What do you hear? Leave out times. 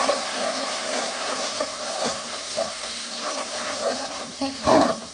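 Onions and tomatoes sizzling in hot oil in a metal wok, stirred with a metal slotted spoon that scrapes and clinks against the pan.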